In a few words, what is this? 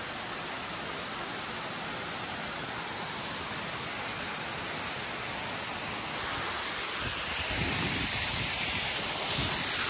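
waterfall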